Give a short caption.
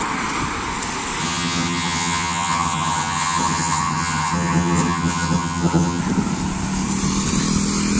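Road traffic.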